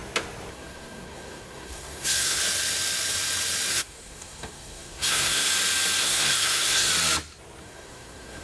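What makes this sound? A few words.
power tool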